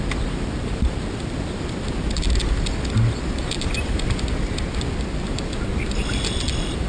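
Fishing reel being cranked: faint, quick light clicking in short runs, the last and longest near the end as a small fish is reeled in. A single dull knock sounds about a second in.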